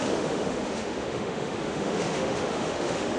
Wyspa Sobieszewska, Gdańsk, Poland - Morze dzień
Morze dzień rec. Rafał Kołacki
8 June 2015, ~13:00